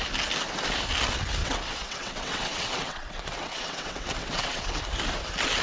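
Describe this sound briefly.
Wind buffeting the microphone in gusts, over a steady swishing and crunching of skis moving through snow.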